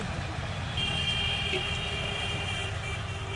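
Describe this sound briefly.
A motor engine running steadily in the background.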